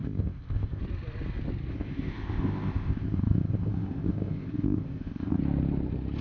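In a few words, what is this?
vehicle engine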